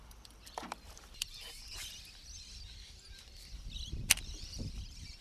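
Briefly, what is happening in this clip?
Wind buffeting an outdoor camera microphone.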